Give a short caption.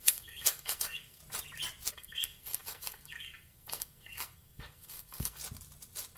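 Plastic 7x7 Rubik's cube being turned rapidly by hand.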